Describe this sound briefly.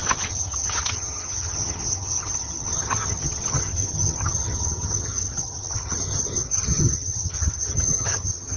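Steady, dense chorus of insects trilling in a rapid high-pitched pulse, with scattered light clicks and a few low thumps.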